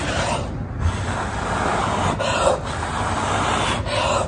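A person blowing hard by mouth across wet acrylic pour paint in a run of long puffs with short breaks between them, pushing the paint outward to open a bloom.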